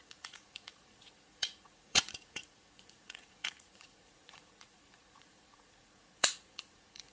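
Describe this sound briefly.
Scattered sharp clicks and crackles at irregular intervals, a few much louder snaps among them, from hands handling chocolate surprise eggs: foil wrappers, chocolate shells and plastic toy capsules.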